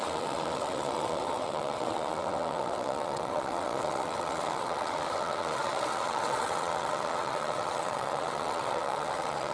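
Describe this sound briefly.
Wooden fishing boat's engine running steadily under way, an even, unchanging drone.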